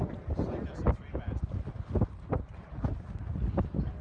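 Wind buffeting the microphone of a camera on a moving boat, in irregular gusts over a steady low rumble of the boat running through the water.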